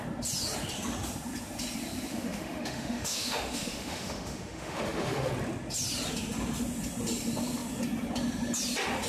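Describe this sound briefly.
Six-cavity PET bottle blow molding machine running: a steady hum and clattering from the preform chain conveyor.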